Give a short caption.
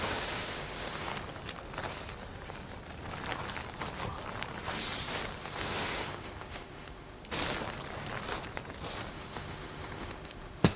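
Tent fabric of a small Splav one-man tent rustling and crinkling in irregular bursts as it is spread out and pitched, with scuffing steps on the forest floor and occasional light clicks and knocks.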